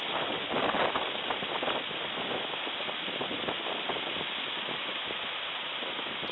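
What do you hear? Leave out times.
Steady road traffic noise at a busy city junction, engines and tyres heard as a rushing haze that swells and dips, with a diesel lorry idling alongside.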